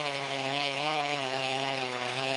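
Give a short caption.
Stihl chainsaw running.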